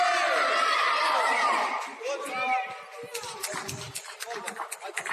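Spectators shouting and cheering at a youth indoor football match. Several high voices overlap loudly for about two seconds and then die away, followed by a run of sharp claps in the hall.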